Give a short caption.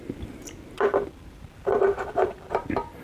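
A person drinking iced McCol barley soda from a glass jar.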